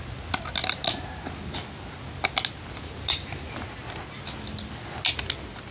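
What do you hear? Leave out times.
Plastic LEGO bricks clicking and knocking as they are pressed onto a baseplate and handled.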